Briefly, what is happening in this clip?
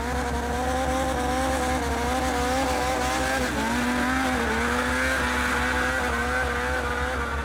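2002 Ski-Doo MXZ 800 snowmobile's two-stroke twin engine revving in repeated pulls.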